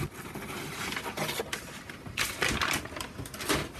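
Cardboard and paper being handled and shifted on a cutting mat: a series of rustles and light knocks, the sharpest one near the end.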